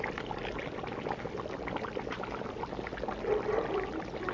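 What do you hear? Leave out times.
Meat gravy bubbling in a cast-iron cauldron boiled by hot stones.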